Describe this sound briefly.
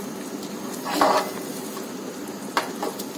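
Wooden spoon stirring and scraping thick pea paste as it is roasted in ghee in a pan over a medium flame, with irregular scraping strokes over a steady low sizzle.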